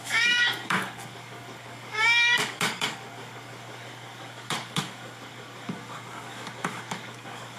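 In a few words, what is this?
cat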